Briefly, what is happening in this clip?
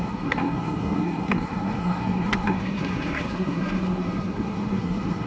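Light clicks and taps from handling plastic and glass kitchenware over a steady low hum with a faint held tone.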